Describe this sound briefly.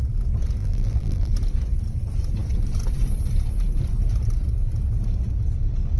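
Steady low rumble of a car driving over a rough dirt track, heard from inside the cabin, with faint knocks and rattles from the bumps.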